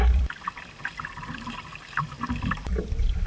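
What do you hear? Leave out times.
Canoe paddling: a wooden paddle dipping and pulling through the water, with water trickling along the hull and wind rumbling on the camera microphone.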